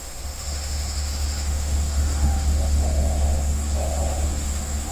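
Forest ambience: a fast, faint high trill in the first second and a half, then a few soft low calls around the middle, over a steady low hum.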